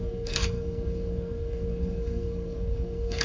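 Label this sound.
camera shutter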